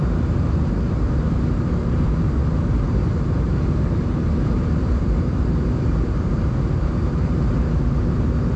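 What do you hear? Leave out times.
Steady in-flight cabin noise of an Airbus A320, heard from a seat beside the wing: the engines' low drone and the rush of air, with a faint steady hum.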